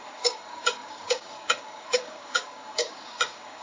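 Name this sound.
clock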